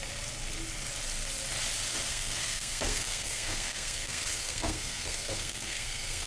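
Spiced potato samosa stuffing sizzling softly in a hot pan as it is stirred: a steady hiss, with a few light scrapes or knocks of the spoon against the pan about two and a half and four and a half seconds in.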